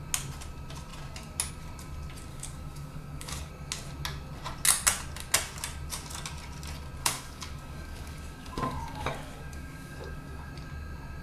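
Irregular small clicks and taps of plastic and metal parts being handled, as a DVD player's flat ribbon cable is fitted to its connector. The loudest clicks come in a quick pair about 5 seconds in, over a steady low hum.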